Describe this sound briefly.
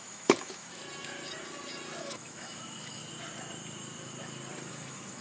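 Small fish being scaled and cleaned against the metal blade of a bonti, a curved cutting blade fixed upright on a wooden base: soft scraping with a few sharp clicks.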